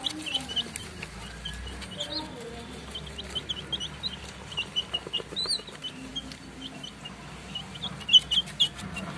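Young chicks cheeping: many short, high peeps in quick succession, a little louder for a moment near the end.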